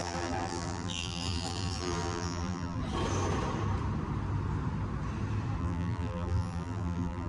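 Squash rally: sharp hits of rackets on the ball and of the ball on the court walls and wooden floor, most of them in the first half. The hits ring in the hard-walled court.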